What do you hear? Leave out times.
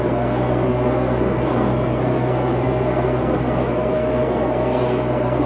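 Steady drone of a car's engine and tyres on the road, heard from inside the cabin while driving at an even speed, with a constant low hum.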